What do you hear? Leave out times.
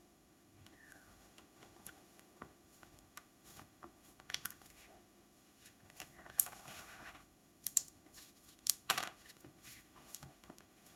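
Clear pink glitter slime being stretched, squeezed and kneaded by hand, giving irregular clicks and pops.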